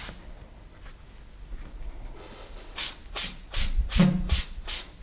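A sponge rubbed back and forth across watercolour paper in about eight quick scratchy strokes in the second half, lifting dried paint off the sheet.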